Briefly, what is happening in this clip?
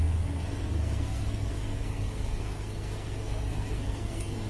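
A steady low rumble, like an idling engine. Over it come a few faint, thin clicks of hair-cutting scissors snipping.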